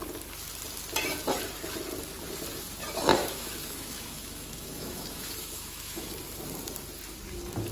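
Chopped carrots and onion sizzling in hot oil in a metal wok (karahi), stirred with a perforated metal spatula that scrapes and clinks against the pan several times. The loudest clink comes about three seconds in.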